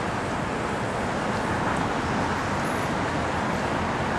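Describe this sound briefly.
City street traffic.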